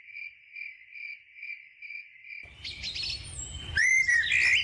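A cricket chirping in an even pulse, about two and a half chirps a second. About two and a half seconds in it cuts to birds chirping over a steady outdoor hiss, the birds louder near the end.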